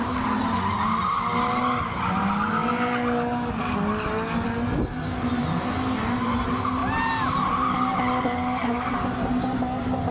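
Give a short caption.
Several drift cars sliding sideways on tarmac: engines revving up and down at high revs, with tyres squealing and skidding without a break.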